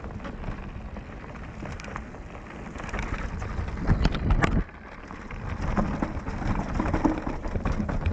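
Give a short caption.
Mountain bike riding fast down a dirt forest trail, heard from a camera on the handlebars: a rough, constant rumble of tyres and frame over leaves, dirt and stones, broken by sharp knocks and rattles as the bike hits bumps.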